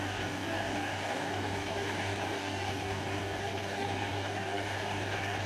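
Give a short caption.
New Holland TC5.30 combine harvester running steadily while harvesting chickpeas, a constant low engine hum under the clatter of the machinery.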